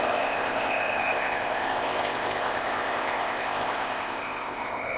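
Northern Ireland Railways Class 450 diesel-electric multiple unit pulling away and receding. Its running makes a steady dense rumble with two thin high tones over it, and the tones and the overall level fall slightly near the end.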